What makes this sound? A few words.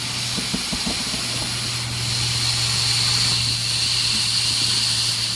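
balloon air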